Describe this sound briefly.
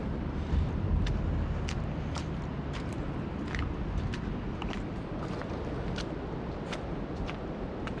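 Footsteps on gravel and loose stones at a creek's edge: irregular crunches and clicks over a steady rushing noise.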